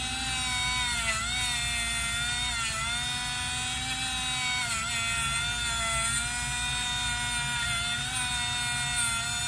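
Handheld Dremel rotary tool running at high speed with a small wheel, smoothing and polishing the surfaces of a small trigger part. It makes a steady whine that dips briefly in pitch a few times as the part is pressed against the spinning wheel.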